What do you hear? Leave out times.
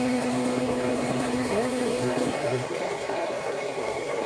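Stepper motors of a Hypercube Evolution CoreXY 3D printer driving the print head in a homing move.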